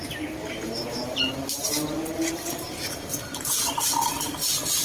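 Brewed coffee poured from a French press into ceramic mugs: liquid trickling into a mug with a faintly rising pitch as it fills, then louder splashing from about three and a half seconds in.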